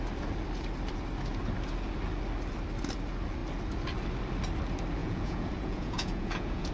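Steady low hum of a kitchen fan or appliance, with a few faint clicks and scrapes of a knife against foil-lined pans as butter is spread over fish; the sharpest click comes near the end.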